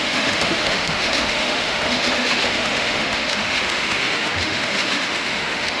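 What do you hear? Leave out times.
Model railway freight train running along the track.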